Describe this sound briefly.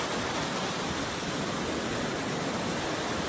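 Sea surf breaking and washing onto a sandy beach.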